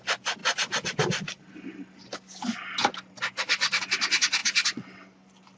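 Crumpled aluminium foil crinkling as fingers squeeze and smooth it into a compact egg shape, in two quick runs of crackles, the second starting about halfway through.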